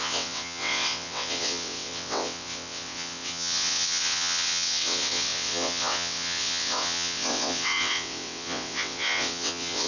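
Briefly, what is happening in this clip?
Wok stir-frying over a high gas flame: a steady sizzle with frequent clinks and scrapes of the metal ladle against the wok.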